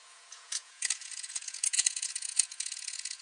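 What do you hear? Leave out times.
Plastic parts of a Neato robot vacuum being handled and fitted by hand: a few separate clicks.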